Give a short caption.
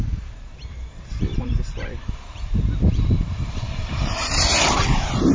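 A hobby-grade RC buggy with a high-kv brushless motor at full speed.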